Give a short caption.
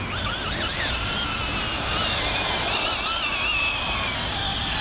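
Traxxas Slash 2WD radio-controlled short-course truck driving on dirt, its high whine rising and falling in pitch over and over as the throttle changes.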